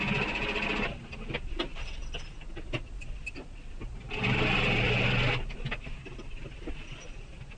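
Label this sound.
sewing machine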